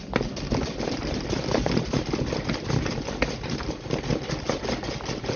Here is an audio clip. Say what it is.
Sound effects > Objects / House appliances
OBJWhled-Samsung Galaxy Smartphone, CU Shopping Cart Rolling, Fast Nicholas Judy TDC
A fast shopping cart rolling. Recorded at Lowe's.